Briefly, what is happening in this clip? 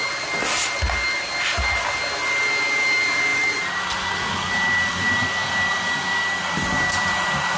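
Dreame T20 cordless stick vacuum running with a steady high-pitched motor whine and rushing airflow.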